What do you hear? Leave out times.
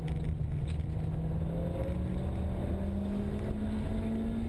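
Rally car engine heard from inside the cabin at speed on a special stage.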